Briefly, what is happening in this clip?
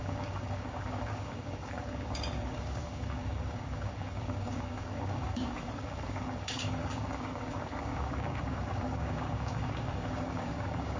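Fish soup boiling hard in a glass pot: a steady, vigorous bubbling with a low hum underneath. A few short sharp clicks cut through.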